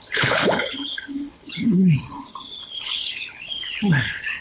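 Steady high drone of insects from the mangrove forest, with a short splash of the cast bait hitting the river about half a second in, and a few brief low sounds afterwards.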